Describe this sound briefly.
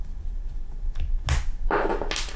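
Button inserts being pushed out of a RhinoShield CrashGuard NX plastic bumper frame: soft handling scrapes with a few short sharp clicks as the buttons pop free.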